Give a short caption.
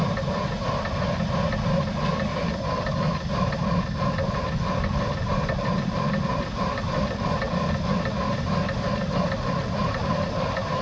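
Steam locomotive No. 92.2271, built by Krauss in 1919, running steadily along the line: a continuous working sound with steam hiss and a fast, even pulsing, mixed with the train rolling over the rails.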